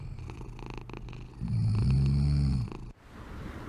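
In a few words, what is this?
dog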